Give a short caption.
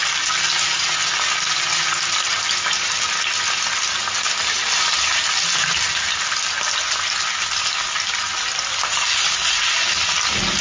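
Masala-coated sardines sizzling in hot oil on an iron dosa griddle.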